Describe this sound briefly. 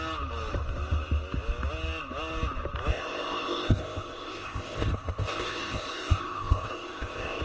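Motorcycle engine revving up and falling back again and again.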